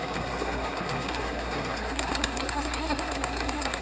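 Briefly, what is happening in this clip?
Bernina 990 sewing machine running continuously, stitching an enlarged jumbo decorative stitch while the feed moves the fabric forward, back and side to side.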